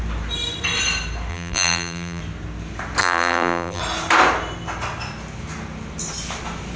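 Steel folding gate being moved by hand, its metal slats and frame clanking and rattling: a sharp metallic clank with a short ring about one and a half seconds in, a longer rattle a second later, another sharp clank right after, and lighter knocks near the end.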